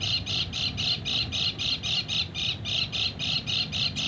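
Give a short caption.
Bird call played as a lure for bird trapping.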